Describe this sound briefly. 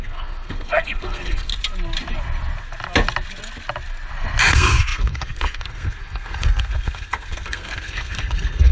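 Muffled voices of a rescue crew heard from inside a car.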